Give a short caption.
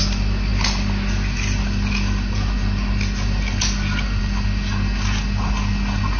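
Baby monkey chewing raw carrot: scattered crisp crunches and clicks at an irregular pace over a steady low hum.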